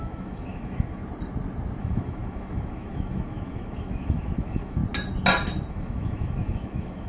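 A steel spoon knocking and clinking against glass bowls as jaggery and powder are spooned into a glass mixing bowl. Soft knocks run throughout, with two sharp clinks a little past the middle, the second the loudest.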